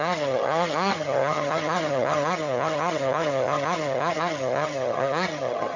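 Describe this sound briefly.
Taylor RC 35cc two-stroke gas engine of a 1/5-scale MCD XS5 Max RC car revving up and down over and over.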